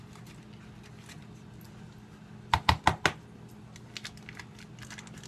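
Kitchen handling sounds at a counter: four quick, sharp clicks a little after halfway, then lighter scattered ticks, over a faint steady hum.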